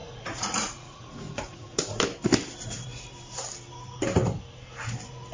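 Light, irregular taps and rustles of a spoon and containers being handled around a plastic mixing bowl, with a duller knock about four and a half seconds in.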